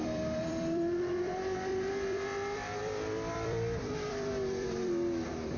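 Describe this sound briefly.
Late Model stock car's V8 engine heard from inside the cockpit at racing speed.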